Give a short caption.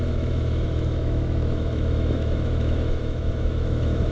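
Honda NC750X's parallel-twin engine running steadily while riding.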